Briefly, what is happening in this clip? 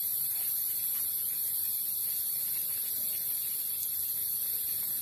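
Steady high-pitched chorus of insects in the rainforest, with a few faint clicks and rustles of gear being handled.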